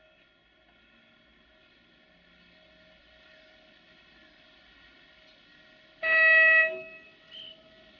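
Electric locomotive horn: one short loud blast about six seconds in, then a brief weaker toot. Under it, a faint steady hum and a rumble that grows louder near the end as the locomotive approaches.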